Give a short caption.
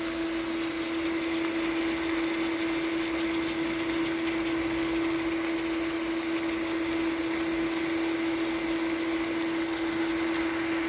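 Beef, onion and celery stir-fry sizzling in a pan on an induction cooktop, over the cooktop's steady electrical hum.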